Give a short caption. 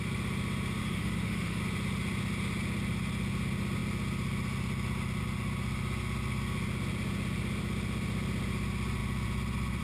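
Light floatplane's piston engine and propeller droning steadily, heard from inside the cockpit, with no change in pitch or loudness.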